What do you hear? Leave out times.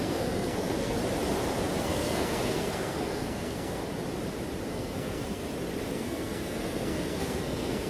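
Ocean surf breaking and washing up a sandy, rocky beach.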